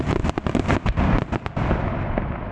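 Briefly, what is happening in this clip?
Daytime aerial fireworks display.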